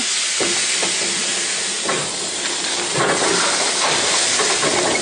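1915 Baldwin 0-6-2T tank steam locomotive rolling slowly along the track: a steady steam hiss with irregular clanks and clicks from the wheels and running gear, getting louder as it goes.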